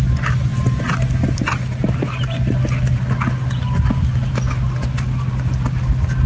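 Hoofbeats of a horse moving at trot and canter on a sand arena, an uneven run of soft thuds over a steady low hum.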